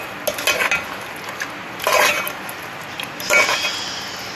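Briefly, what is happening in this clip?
A metal spoon clinking and scraping against a metal cooking pot while a thick meat curry is stirred: a quick cluster of clinks.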